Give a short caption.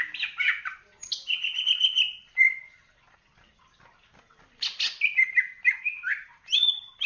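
Cucak ijo (green leafbird) singing: loud phrases of rapid, repeated whistled notes that sweep down and up in pitch.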